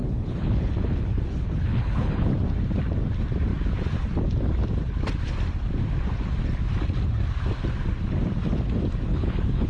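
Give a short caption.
Wind buffeting the microphone, a steady low rumble, with a few scattered light knocks and clicks.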